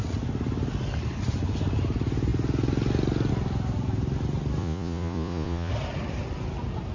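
A small motorcycle engine running close by with a steady, rapid putter, growing louder toward the middle and easing off near the end.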